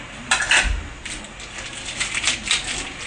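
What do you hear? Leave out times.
A few light clicks and knocks of kitchenware being handled on the counter.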